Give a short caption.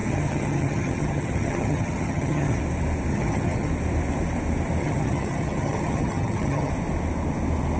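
Steady low engine drone of a boat under way, with wind and water noise.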